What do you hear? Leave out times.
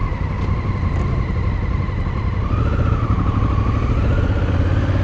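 Honda Africa Twin 1000's parallel-twin engine under way, its pitch climbing as it pulls through a gear and dropping sharply at each shift, several times over, over a steady low wind rumble on the microphone.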